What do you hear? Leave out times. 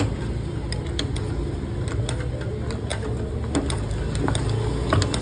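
Metal spoon clinking and scraping against the inside of a tall drinking glass as mango pieces and ice cream are pressed down into it, a scattering of short sharp clicks over a steady low background hum.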